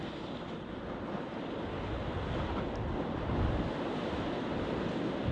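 Flash-flood water rushing down a streambed and pouring into a riverbed sinkhole in a steady roar, with wind buffeting the microphone.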